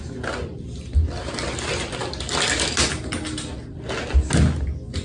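Plastic laundry basket being handled, with the toys inside rattling: scattered clatters and knocks, the loudest a thump near the end.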